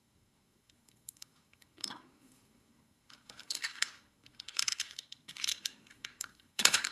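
Small craft scissors snipping card stock, then paper pieces rustling and scraping as they are handled and pressed on a silicone craft mat, in a series of short crackly bursts starting about one and a half seconds in.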